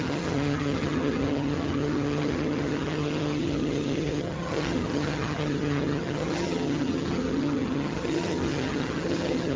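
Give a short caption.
Dirt late model race cars' V8 engines at racing speed as several cars pass one after another, the pitch rising and falling with each pass.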